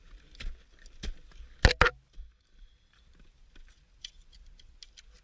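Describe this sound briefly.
Ice axe picks and crampon points striking brittle waterfall ice: a string of sharp, irregularly spaced strikes.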